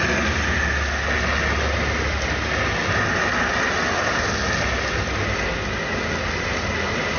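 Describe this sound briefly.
Garden hose spraying water onto an inflatable stand-up paddle board.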